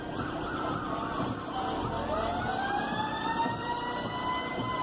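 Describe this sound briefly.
Emergency vehicle sirens wailing in a parade.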